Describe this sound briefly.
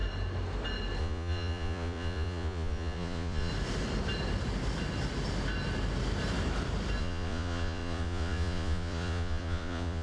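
CSX passenger train rolling past on a trestle bridge: the wheels and cars give a steady rumble and clatter.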